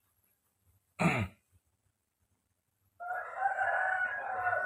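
A rooster crowing once, one long call of about two seconds that begins a little past the three-second mark. About a second in there is a short, loud, low burst.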